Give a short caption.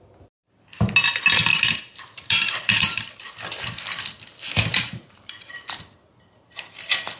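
A serving spoon scraping and clinking in a frying pan as seafood pasta with clams and mussels in their shells is stirred and spooned onto a plate. It comes in irregular clattering bursts.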